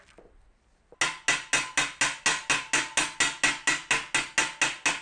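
Wooden mallet tapping a brass trombone bell-section tube to rough out dents, a steady run of sharp strikes about four a second, each with a short metallic ring. The tapping starts about a second in.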